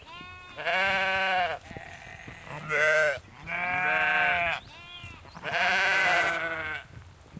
Every evening on our stay at this sheep farm, the sheep and their lambs would gather by the fence near to us. It was raining heavily and there was some wind. Recorded on a H4N Pro.